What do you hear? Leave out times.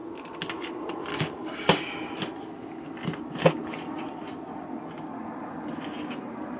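Scattered sharp knocks and clicks of a knife and tools on a plastic table while a catfish is being cut and cleaned, over a steady low hum.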